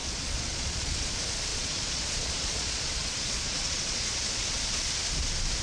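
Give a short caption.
A steady, loud hiss, strongest in the high range.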